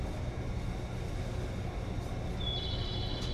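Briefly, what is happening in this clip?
Steady low hum inside a JR 201-series electric commuter train standing at a station.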